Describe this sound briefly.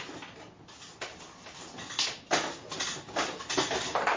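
Irregular rattling and rustling as a small electric popcorn popper is handled and tipped to dump its popcorn, which is stuck inside.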